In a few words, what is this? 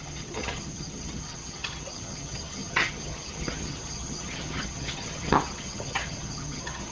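insect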